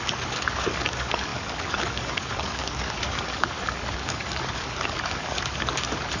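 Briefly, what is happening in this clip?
Steady rain falling on leaf-covered ground and puddled grass, an even patter with scattered sharper drop ticks.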